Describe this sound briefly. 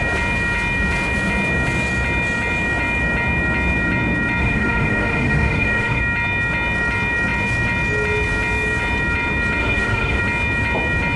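Freight train's cars rolling past close by, a steady rumble of wheels on rail, with several steady high-pitched ringing tones sounding over it throughout.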